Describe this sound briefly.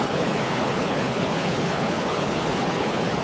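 Waterfall rushing steadily: a continuous, even noise of falling water with no breaks or changes.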